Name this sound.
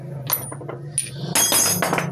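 metal tools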